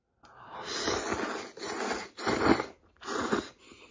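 A person slurping instant noodles off chopsticks in four long, noisy slurps, followed by quieter chewing near the end.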